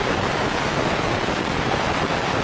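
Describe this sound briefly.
Wind buffeting the microphone over the rush of water and the steady drone of a motorboat's engine as the boat runs at speed.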